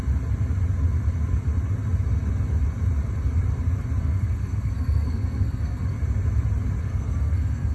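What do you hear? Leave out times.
Trane XL80 gas furnace firing with its burners lit and the flame detected: a steady low rumble of combustion and the draft inducer fan.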